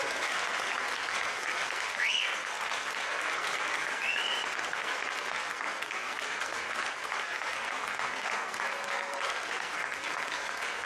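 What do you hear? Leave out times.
Theatre audience applauding with high whistles.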